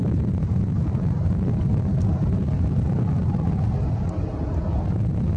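Steady low rumble of a twin-engine jet airliner's engines as it climbs away after takeoff.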